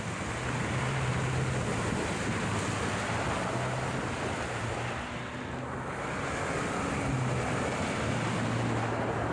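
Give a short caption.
Off-road vehicles, among them a JAC T8 pickup, driving through deep slush and wet snow. The tyres churn and throw up spray as a steady rushing noise, with engine hum underneath that rises and falls.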